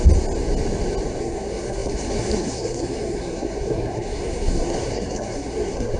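Rough sea surf and wind on the microphone make a steady rushing roar beside the sea wall. A low thud about a third of a second in is the loudest sound, with a few weaker thumps later on.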